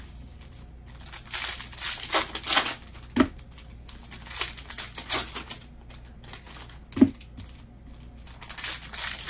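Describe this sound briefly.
Bowman's Best trading-card pack wrappers being torn open and crinkled in several separate bursts, with a few short, light knocks in between.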